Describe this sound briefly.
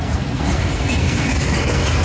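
Double-stack intermodal container well cars rolling past close by.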